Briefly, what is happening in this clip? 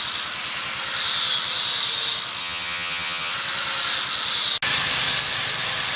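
Electric angle grinder with a sanding disc running steadily as it sands carved wood, a continuous high hiss.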